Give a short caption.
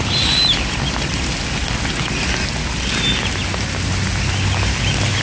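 Mute swan cygnets peeping: many short, high calls scattered throughout as the brood feeds at the water's edge, with a few small ticks among them.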